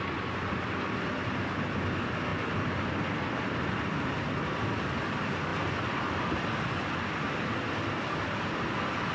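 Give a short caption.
A vehicle driving through a shallow river: a steady, even rush of engine and river water churning around the wheels.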